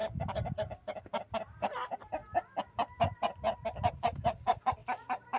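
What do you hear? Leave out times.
Aseel chickens clucking in a long, rapid run of repeated notes.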